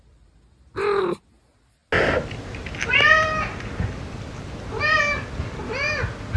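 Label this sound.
cat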